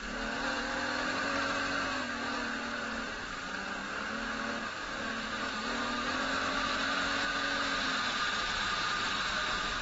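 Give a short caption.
Quad bike (ATV) engine running as it is ridden along a dirt track.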